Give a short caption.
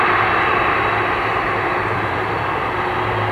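Boeing 747-400's four General Electric CF6 turbofans running at taxi power.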